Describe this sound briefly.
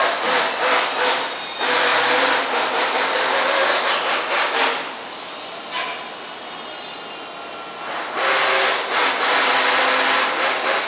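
A thin metal tool scraped and rubbed by hand against the metal die of a high-frequency PVC welding machine, in quick strokes. It comes in two long bursts.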